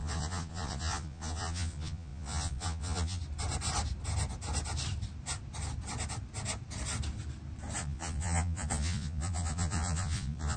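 Felt-tip pen writing on sketchbook paper: faint, quick, irregular scratching strokes as the words are written out.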